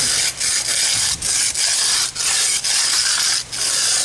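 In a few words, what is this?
concrete edger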